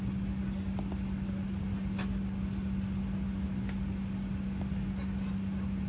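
Boeing 737-800 cabin ambience at the gate with the engines not yet started: a steady rush of air-conditioning airflow under an unchanging low hum, with a few light clicks.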